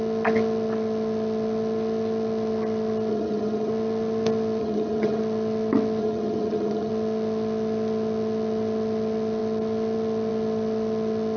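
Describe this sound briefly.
Steady electrical hum in a quiet room, with a few faint clicks.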